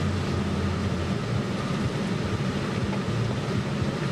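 Car wash water spray hitting the car's windscreen and body, heard from inside the car: a loud, steady rush that starts abruptly and keeps on without a break.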